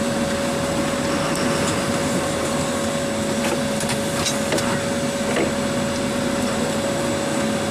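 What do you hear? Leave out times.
Large tractor's engine running steadily, heard from inside the cab, with a constant whine held over the engine and a few sharp clicks and knocks.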